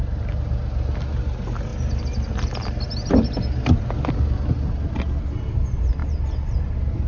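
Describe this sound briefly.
A Volkswagen hatchback's tailgate and doors being shut.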